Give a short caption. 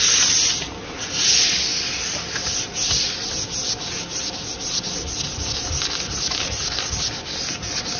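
A tissue dampened with rubbing alcohol rubbed back and forth over a MacBook's aluminium lid to clean off scuffs.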